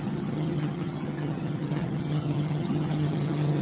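A motor vehicle's engine running steadily at a low, even pitch, a little louder near the end.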